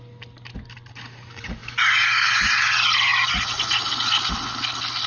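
CASABREWS espresso machine's steam wand starting to hiss loudly and steadily about two seconds in, frothing creamer once the steam knob is twisted open. Before that there is only a faint low hum.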